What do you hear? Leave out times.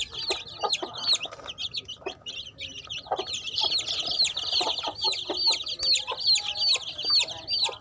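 A brood of young chicks peeping constantly, many short, high-pitched calls overlapping in a continuous stream.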